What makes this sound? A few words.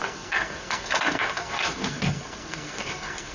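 LED lights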